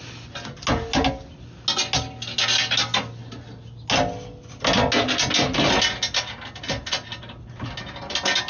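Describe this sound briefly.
Zinc-plated steel transfer case skid plate clanking, rattling and scraping against the Jeep's frame and hardware as it is held up and lined up for its bolts.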